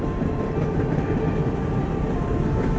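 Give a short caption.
Freight train's open-top coal hopper cars rolling past close by: a steady rumble and clatter of steel wheels on the rails, with faint thin tones coming and going.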